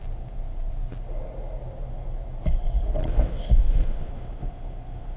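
Steady low room hum, with a short cluster of soft knocks and rustles about three seconds in, the strongest a dull thump, typical of handling on a desk.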